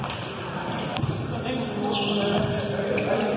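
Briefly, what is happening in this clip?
Basketball game sounds in a gym with echo: voices calling out across the hall and a basketball bouncing on the hardwood court.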